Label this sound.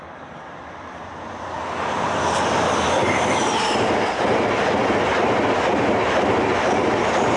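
train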